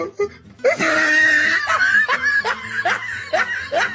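A person laughing: a drawn-out squealing laugh about a second in, then a run of short rising laugh pulses, about two a second.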